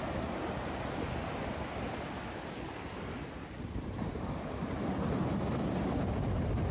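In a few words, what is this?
ocean surf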